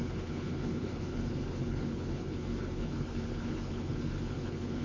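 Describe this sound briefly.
Steady low noise of a car's engine and tyres on a snow-covered road, heard from inside the cabin.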